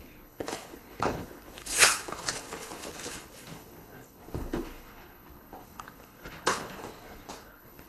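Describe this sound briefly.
Plastic card sleeves and top loaders being handled: scattered crinkles and light clicks.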